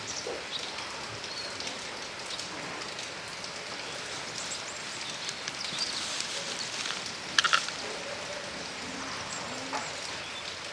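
Steady rain falling on the cattle shed's roof and the wet yard, with a short, sharp sound about seven and a half seconds in.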